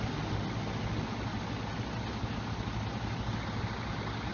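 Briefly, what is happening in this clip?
Sterling heavy-duty tow truck's diesel engine idling steadily, a constant low hum, with city street traffic noise around it.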